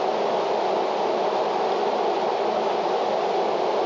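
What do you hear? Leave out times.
Hammer blows on a wooden wall stud.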